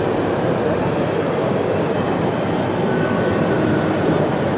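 Steady rumbling din of a busy exhibition hall, with no single sound standing out.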